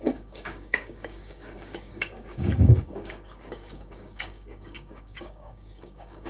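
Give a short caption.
Chewing and mouth sounds of a person eating, with many light clicks and taps of a fork against a bowl.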